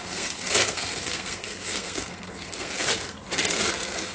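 Packaging crinkling and rustling as it is handled, in irregular bursts.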